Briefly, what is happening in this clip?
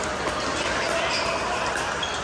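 Pickleball paddles hitting a plastic pickleball during a rally, a few sharp pops heard in a large indoor hall over a steady murmur of voices from the surrounding courts.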